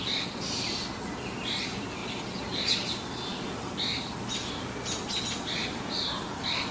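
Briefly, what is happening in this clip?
Backyard birds chirping, with many short high chirps and calls in quick succession throughout, over a steady low background rumble.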